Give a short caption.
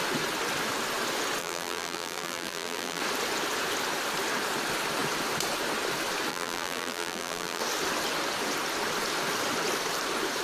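Steady sound of flowing stream water.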